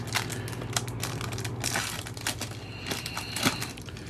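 Foil wrapper of a Topps Series 1 baseball card pack crinkling and tearing as it is peeled open by hand: a dense run of crackles.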